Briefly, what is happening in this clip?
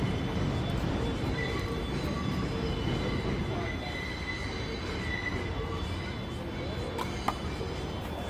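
Elevated subway train passing: a steady rumble with wheels squealing on the rails, the squeals coming and going.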